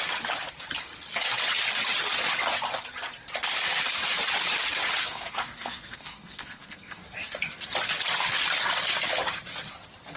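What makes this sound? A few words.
water splashing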